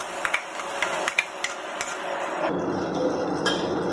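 A steel spoon scraping and knocking against a mixer-grinder jar as thick ground masala paste is emptied into an aluminium pot: a run of short clicks and scrapes, thinning out after about two and a half seconds, over a steady hiss.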